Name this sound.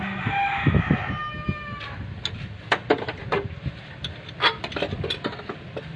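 rooster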